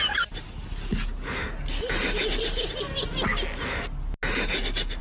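A person laughing, a quick run of short laughs.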